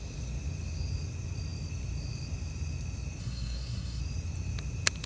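Night insects, crickets, chirping in short repeated pulses over a steady high-pitched buzz, with a low rumble underneath. One sharp click comes near the end.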